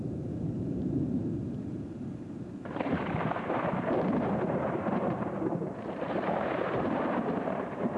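Thunder: a low rumble, then about three seconds in a sudden louder peal that rolls on for several seconds, swelling and fading.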